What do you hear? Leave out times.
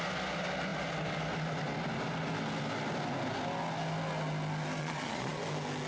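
A field of dirt modified race cars running laps together, their V8 engines making a loud, steady drone of overlapping engine notes.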